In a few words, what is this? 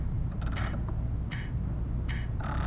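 ticking mechanism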